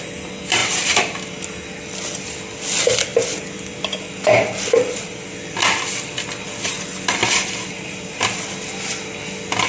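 Irregular light knocks and rustles of hands pressing fresh coriander and mint leaves into a stainless steel mixer-grinder jar, about a dozen in all, the loudest about halfway through. A faint steady hum runs underneath.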